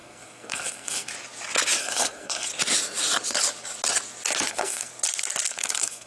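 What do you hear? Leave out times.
Trading cards and foil-wrapped card packs being handled: a string of short, crisp rustles, crinkles and card clicks at an irregular pace.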